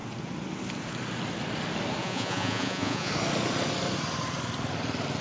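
A motor vehicle engine running steadily, swelling to its loudest about three and a half seconds in and then easing off, as if passing by. A sharp click sounds near the start.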